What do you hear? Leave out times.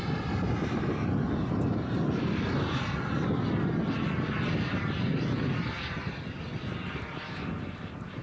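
KingTech K-45G2 kerosene model jet turbine at high power as the Mini Avanti S takes off and climbs away.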